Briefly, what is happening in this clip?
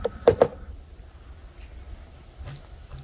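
Several sharp knocks on the plywood cutting table while a salmon fillet is handled.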